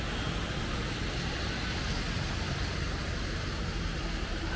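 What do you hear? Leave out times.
Road traffic.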